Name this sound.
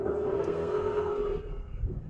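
vehicle engine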